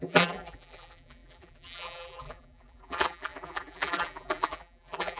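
A printed paper instruction sheet rustling and crinkling as it is held and handled, in irregular bursts that are busiest in the second half.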